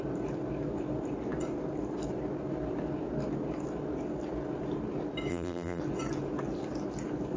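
A person chewing food, with small scattered clicks of a metal fork against a ceramic plate, over a steady low hum.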